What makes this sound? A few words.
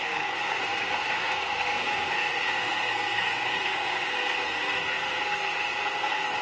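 radial drill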